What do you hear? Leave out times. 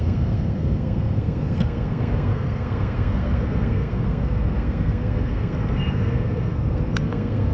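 Motorcycle engine idling steadily at the fuel pump, with short high beeps from the pump's keypad as buttons are pressed.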